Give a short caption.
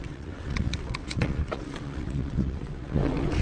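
Mountain bike riding a forest dirt trail: tyres rumbling on the ground and sharp rattling clicks from the bike over bumps, with wind buffeting the microphone.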